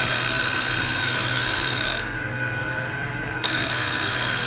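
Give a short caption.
Ultrasonic probes on metal rods, driven by a function generator in sweep and pulse oscillation, giving off a steady high whine over a low hum.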